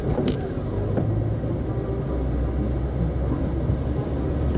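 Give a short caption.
A car driving.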